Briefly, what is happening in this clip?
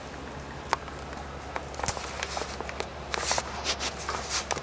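A puppy mouthing and chewing an older dog's paw.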